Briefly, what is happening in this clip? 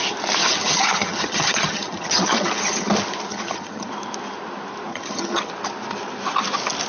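Hands handling product packaging, a mailer bag and a cardboard-and-plastic retail box.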